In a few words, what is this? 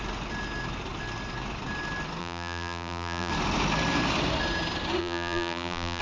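bus reversing alarm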